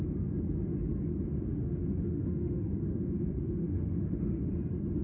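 Steady low cabin roar of a Boeing 737-900's CFM56-7B turbofan engines and rushing airflow, heard from inside the cabin during the climb-out just after takeoff.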